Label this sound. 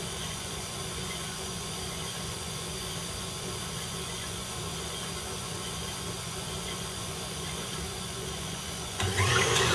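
stand mixer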